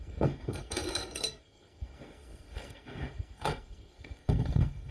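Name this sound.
screws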